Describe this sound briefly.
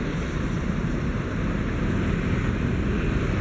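Steady road traffic: motorcycles and cars running, their low engine hum rising and falling as they pass.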